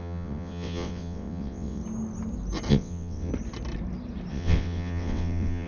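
Small birds chirping over a low steady rumble, with three sharp knocks, at about one, three and five seconds in.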